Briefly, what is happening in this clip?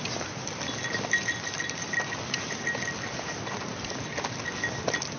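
Footsteps crunching along a gravel dirt track, with the small dog's feet pattering alongside. A thin, high, rapidly repeated ticking tone comes and goes behind the steps.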